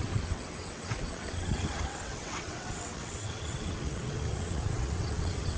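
Wind rumbling on the microphone in open fields, with a few faint, short high chirps repeating near the end.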